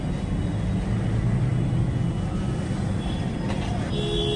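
Steady low rumble of roadside traffic, swelling slightly in the middle, with a brief tone near the end.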